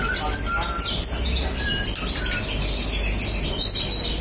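A small bird chirping and twittering in quick, short calls, over a steady low hum.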